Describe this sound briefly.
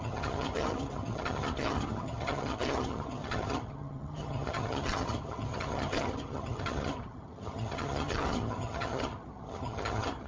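Bolens 1050 garden tractor's engine being cranked by its starter on a weak, jumper-boosted battery without starting.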